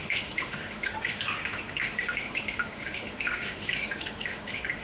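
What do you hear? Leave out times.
Aquarium aeration bubbling: a dense, irregular patter of small bubbles popping and dripping at the water surface, over a steady low hum.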